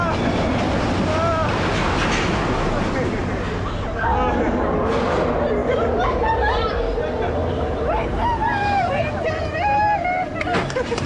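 Roller coaster train running along its track with a dense, loud rumble, while riders give high-pitched shouts and screams over it.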